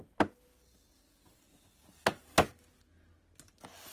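Fingernails clicking and tapping on a clear plastic packaging box while picking at the sticker tape sealing its lid, four sharp clicks in two pairs. Near the end comes a scratchy rustle of the plastic and sticker being peeled.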